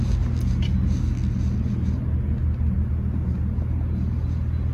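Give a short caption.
Domestic cat purring steadily while being stroked on the head and neck, a low continuous rumble with a fast pulse: a sign of a content cat.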